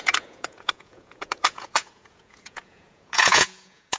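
Metal clicks and snaps of a Type 3 milled-receiver AK-47 being put back together by hand, with its parts clicking into place. Several sharp clicks come in the first two seconds, then one loud metallic clatter about three and a half seconds in, followed by a last single click.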